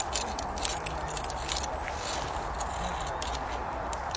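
Light, irregular metallic clicks and rattles from a Brompton's bicycle chain and spring-loaded chain tensioner arm being handled as tension is put back on the chain, over a faint steady background hiss.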